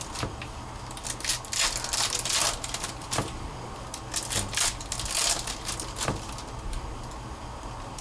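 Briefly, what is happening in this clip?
Foil-wrapped football card packs being torn open and crinkled by hand.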